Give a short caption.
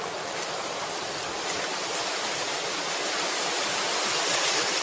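Rushing whitewater of a small mountain river, heard from an inflatable kayak as it runs down into a rapid. The rush grows steadily louder as the boat reaches the white water.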